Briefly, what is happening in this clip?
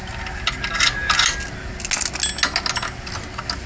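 Already-loosened lug nuts being spun off a car wheel with an L-shaped steel wheel wrench: a run of light metallic clicks and rattles from the nut turning in the socket.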